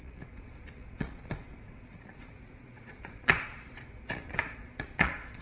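A series of sharp plastic clacks and knocks, the loudest about three and a half seconds in, from a Pampered Chef Quick Slicer being worked by hand to slice strawberries.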